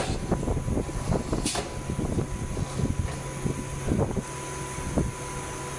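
Automatic screen printing machine for square bottles running a test cycle with its new square-bottle fixture. Its pneumatic cylinders and fixtures give rapid irregular clacks and knocks over a steady machine hum, with two short hisses of air near the start.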